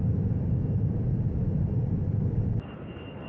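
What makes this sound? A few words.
jet engine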